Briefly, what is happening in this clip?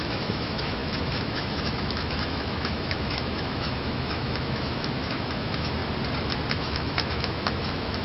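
Holland lop rabbit chewing timothy hay: a quiet, quick run of little snapping crunches.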